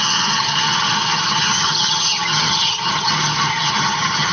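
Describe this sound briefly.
Washing machine running, water churning in the drum over a steady tone.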